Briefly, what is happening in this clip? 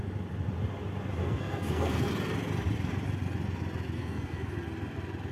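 A small motor vehicle's engine running steadily while moving along a road.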